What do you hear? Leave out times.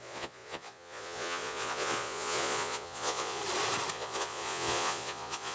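Small electric cement mixer running, its drum churning wet concrete with a rough, gritty noise over a steady motor hum.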